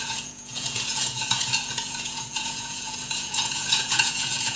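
Wire whisk beating hot milk and coarse sugar in a ceramic bowl, its metal wires scraping and ticking quickly and steadily against the bowl as the sugar is stirred in to dissolve.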